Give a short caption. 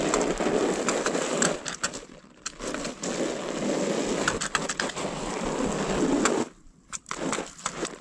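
Scraping and rustling of hand tools at work on a woven sheet and stony ground, in long stretches with scattered clicks, broken by a few short pauses.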